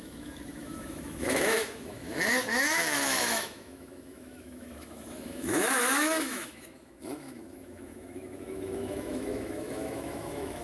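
Vehicle engines revving: three quick blips, each rising then falling in pitch, in the first seven seconds, as motorcycles and a classic car pass. Then an engine note holds steady and slowly rises in pitch as a vehicle pulls away.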